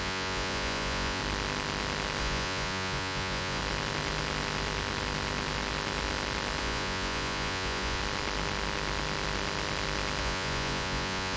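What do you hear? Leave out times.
Steady hiss with a faint electrical hum and no speech: the recording's own background noise, unchanging throughout.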